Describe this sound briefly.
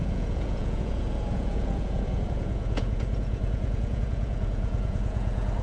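Harley-Davidson Road King's V-twin engine running under way, pulling a sidecar combination. The engine note dips and changes a couple of times as the throttle and speed vary.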